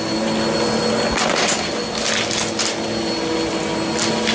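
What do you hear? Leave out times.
Bissell upright vacuum cleaner running over carpet, with a steady motor hum.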